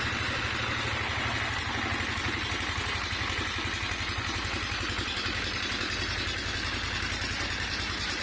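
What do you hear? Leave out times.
Single-cylinder stationary diesel engine running steadily with a fast, even beat.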